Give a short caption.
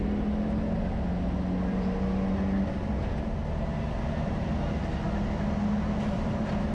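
Subaru Impreza Group N rally car's turbocharged flat-four engine at full acceleration, heard from inside the cabin over road and tyre noise.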